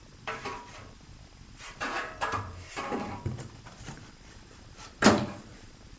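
Boards being shifted by hand: a few scrapes and knocks of wood, with one sharp knock about five seconds in, the loudest.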